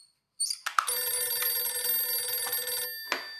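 Old rotary desk telephone's bell ringing: one ring about two seconds long that then fades, followed by a clack as the receiver is picked up.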